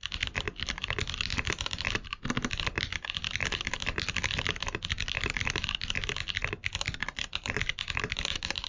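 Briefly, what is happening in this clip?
Fast continuous typing on a Novel Keys NK65 Entry Edition mechanical keyboard. Its switches are lubed tactile frankenswitches, Nightwalker Solaris housings with Okomochi stems, and its stabilizers are plate-mounted. The typing stops briefly a few times.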